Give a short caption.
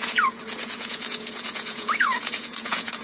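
A spice shaker shaken over a bowl of rice, giving a quick run of light rattling taps.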